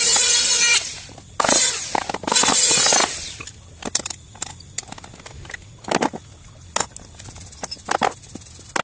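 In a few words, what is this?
wood scraping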